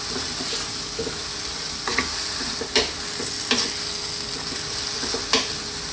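Shredded cabbage and vegetables sizzling in a hot pan as a wooden spatula stirs them, with a few sharp knocks of the spatula against the pan.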